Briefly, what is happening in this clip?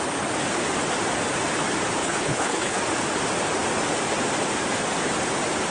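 Shallow mountain river running fast over rocks and riffles: a steady, unbroken rush of water.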